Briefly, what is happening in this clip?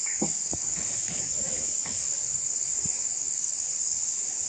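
Steady, high-pitched drone of an insect chorus, with a few faint ticks scattered through it.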